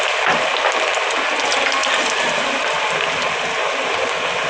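Besan (gram-flour) onion pakoras deep-frying in hot oil: a steady sizzle with scattered small crackles and a sharper pop about half a second in.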